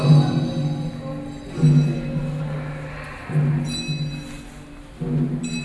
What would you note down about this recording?
Walk inside and outside the stadium, Buddhist Puja chanting voice, Binaural recordings, Zoom H4n+ Soundman OKM II